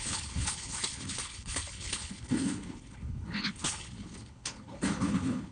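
Pigs grunting and squealing in short calls while being herded, with scattered sharp knocks and clatter.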